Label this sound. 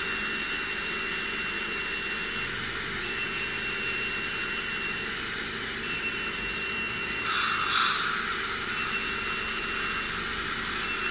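dental suction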